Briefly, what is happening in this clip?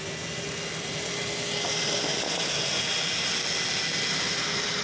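N scale model diesel locomotives running past on the track.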